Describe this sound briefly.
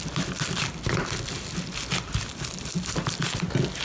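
Bamboo sushi-rolling mat wrapped in cling film, crackling irregularly as hands press and roll it around a sushi roll.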